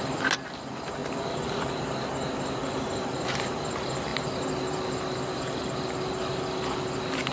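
Steady wind rushing through the trees, with a single sharp click a little under half a second in.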